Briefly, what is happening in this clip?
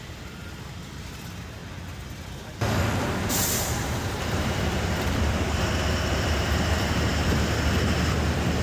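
Coach engine rumbling low and steady with road noise, heard from inside the moving bus.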